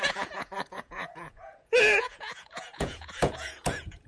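Men laughing and snickering in short, uneven bursts.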